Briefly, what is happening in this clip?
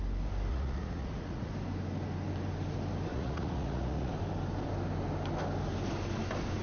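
Jeep Cherokee 4.0 straight-six engine idling steadily in park, the idle in which the owner feels an occasional miss while the check-engine light reports an intermittent cam or crank position signal.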